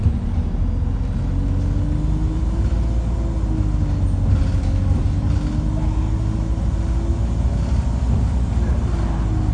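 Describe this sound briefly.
Alexander Dennis Enviro350H bus engine and drivetrain running under way, heard from inside the cabin: a steady low rumble with a whine that rises and falls as the bus gathers and loses speed. The engine is one the uploader calls unhealthy.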